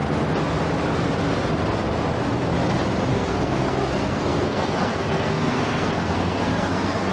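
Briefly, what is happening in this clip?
Hong Kong double-decker electric tram running along its street track, a loud, steady rumbling noise heard on board.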